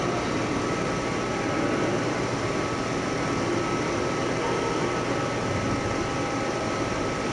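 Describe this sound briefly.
Film projector running: a steady mechanical whir with a few constant tones.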